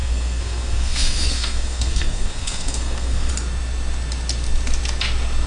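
Computer keyboard keystrokes: a short run of irregular, sharp taps as a password is typed in, over a steady low hum.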